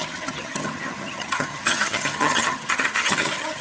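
Skateboard clattering on a concrete skatepark as the skater falls, with a burst of loud clattering about one and a half seconds in; voices in the background.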